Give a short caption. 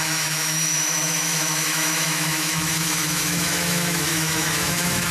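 HexaKong XL-6S heavy-lift hexacopter, its six 400 kV motors driving 14-inch props, flying overhead with a steady multi-rotor buzz and a thin high whine.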